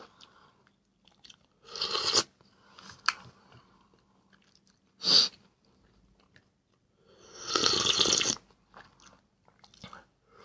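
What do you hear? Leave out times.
Close-up eating sounds of a man eating soup from a spoon and chewing bread.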